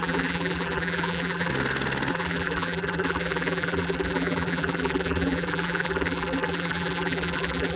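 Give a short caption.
Helicopter running on the ground with its rotor turning: a loud, steady turbine whine over the low drone of the rotor.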